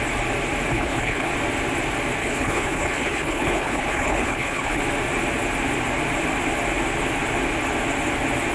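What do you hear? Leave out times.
Cremation furnace running, its burners and fans making a steady, even rushing noise that does not change, about five minutes into burning a coffin.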